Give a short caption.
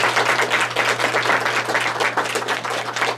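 Audience applauding, many hands clapping at once.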